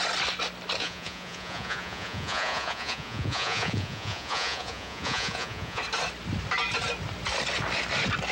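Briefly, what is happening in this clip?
A shovel digging into earth.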